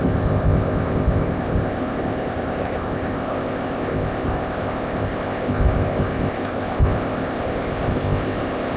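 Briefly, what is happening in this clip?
Ocean surf breaking and washing up a sandy beach, with wind gusting on the microphone in low rumbles.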